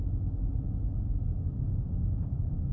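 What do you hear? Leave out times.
Car engine and road noise heard from inside the moving car's cabin: a steady low rumble.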